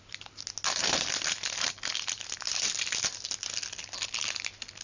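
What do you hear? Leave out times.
Thin plastic wrapping on a Mini Brands capsule ball being crinkled and torn off by hand.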